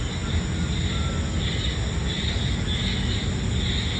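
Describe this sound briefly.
Dusk chorus of insects.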